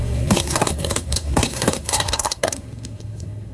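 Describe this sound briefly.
A car's tyre rolling slowly over small objects with its engine running, plastic toys and candy packs cracking and crunching under it in quick clusters of sharp snaps.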